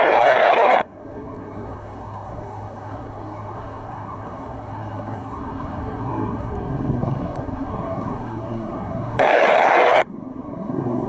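Westland Wildcat HMA2 helicopter heard at a distance as a steady low rotor and turbine rumble that swells a little midway. Two short, loud bursts of radio hiss cut in and off sharply, one at the start and one about nine and a half seconds in.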